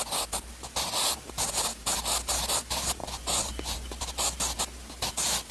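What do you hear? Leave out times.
Staedtler Mars Lumograph Jumbo 8B soft graphite pencil writing Korean cursive on notebook paper: faint scratching in quick, irregular strokes with brief pauses between letters.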